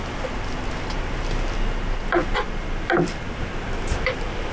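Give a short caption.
Irregular knocks and clacks of cooking utensils at a food stall, about a dozen sharp strikes, some in quick pairs, over a steady low rumble.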